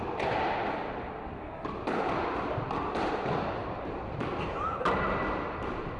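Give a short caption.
Squash rally.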